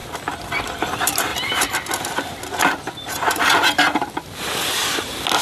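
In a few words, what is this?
water pouring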